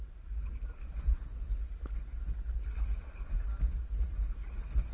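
Paddling a kayak on a river: wind buffeting the GoPro's microphone as a fluttering low rumble, with faint water splashes and light knocks from the paddling.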